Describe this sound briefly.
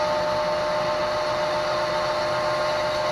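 John Deere combine harvester running steadily.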